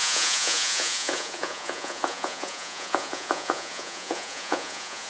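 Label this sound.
frying meat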